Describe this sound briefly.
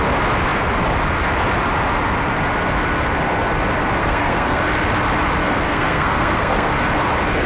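Electric brushless motor (NTM 35-30A, 1400kv) and 9x6 propeller of a Bixler 2 RC plane running at steady cruise throttle: a high, nearly constant whine under loud rushing wind on the onboard camera's microphone.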